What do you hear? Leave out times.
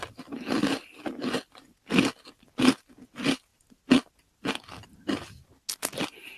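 A person biting into and chewing a crunchy Kodiak Cakes bar.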